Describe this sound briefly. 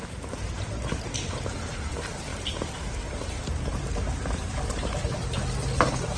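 Steady rain falling and dripping.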